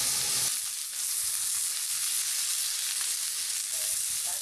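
Ribeye steak searing in a hot Lodge cast iron skillet: a steady sizzle of meat frying in fat.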